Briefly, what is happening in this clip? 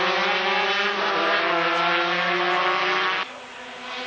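A group of 125cc two-stroke single-cylinder Grand Prix race motorcycles (Honda RS125R and Yamaha TZ125) running at high revs, their high-pitched engine notes rising and falling together as they accelerate and shift gears.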